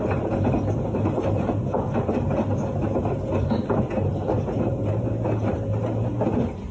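LG F1289TD direct-drive front-loading washing machine running, its drum turning laundry and water with a hum and a dense patter of small sloshes and clicks. About two thirds of the way through there is a sharp knock, and the sloshing stops, leaving a fainter hum.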